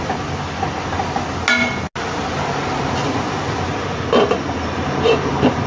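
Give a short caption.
A metal spoon stirring boiled spinach in an aluminium pot: scattered knocks and scrapes of the spoon against the pot over a steady hiss.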